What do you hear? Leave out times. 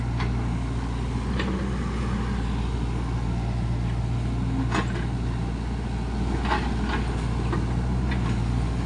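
SANY SY55C mini excavator's diesel engine running steadily as it digs mud, with scattered short sharp knocks and clanks from the working machine.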